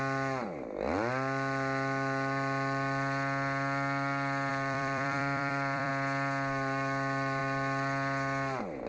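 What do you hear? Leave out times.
DLE-35RA single-cylinder two-stroke gasoline engine running at high speed on a test stand, spinning its propeller.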